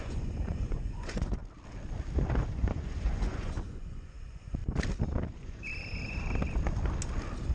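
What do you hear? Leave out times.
Downhill mountain bike ridden fast over a rough dirt trail: wind buffeting the helmet-mounted microphone, tyres rumbling over dirt and roots, and the bike rattling and knocking over the bumps.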